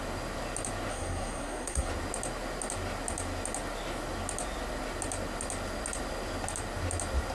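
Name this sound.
computer mouse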